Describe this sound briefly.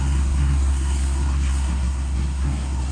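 Bobcat S175 skid steer loader's diesel engine running as the machine works.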